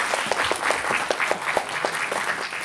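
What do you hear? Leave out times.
Audience applauding: dense clapping from many hands that breaks out all at once and keeps up steadily, as the actors take their bow.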